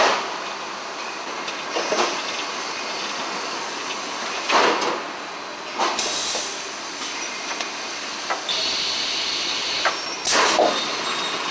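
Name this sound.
conveyor machinery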